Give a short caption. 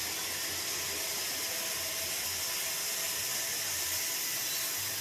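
Large vertical band saw running and ripping lengthwise through a log: a steady hiss with a faint steady hum under it.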